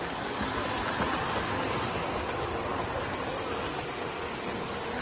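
Model Pennsylvania Railroad F-unit diesel toy train running along its layout track: a steady rumble of wheels and motor with a faint steady hum.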